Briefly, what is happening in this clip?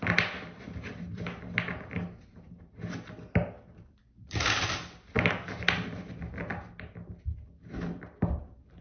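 A tarot deck being shuffled by hand: cards slapping and sliding against each other in irregular bursts.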